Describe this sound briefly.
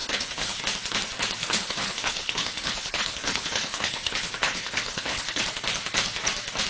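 Boxing training.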